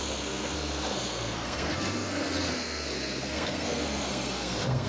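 Tracked excavator's diesel engine running steadily as its bucket lifts and breaks up concrete road slabs, with a sharp knock near the end.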